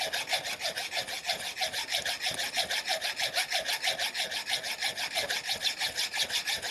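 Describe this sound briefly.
Hacksaw with a fresh blade sawing back and forth across a broken steel stud seized in the turret ring of a Brunswick A2 pinsetter, cutting a slot so the stud can be unscrewed.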